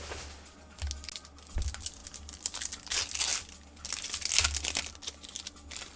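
Foil wrapper of a 2023-24 Elite basketball card pack being torn open and crinkled, in several irregular bursts, as the cards are pulled out.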